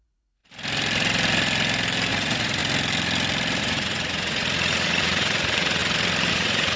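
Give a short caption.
Outboard motors of small fishing boats running steadily under way.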